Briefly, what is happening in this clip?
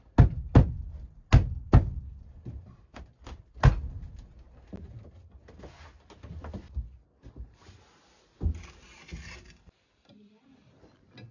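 A run of heavy thuds: a few scattered knocks.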